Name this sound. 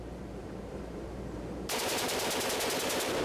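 machine gun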